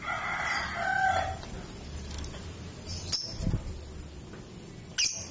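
Lovebird (Fischer's type) giving two short, sharp, high calls, about two seconds apart. Near the start a fainter rooster crow, about a second and a half long, sounds behind it.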